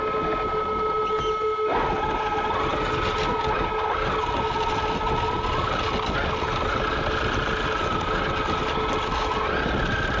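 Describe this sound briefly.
Traxxas X-Maxx RC truck's electric drive whining, heard from a camera mounted on the truck.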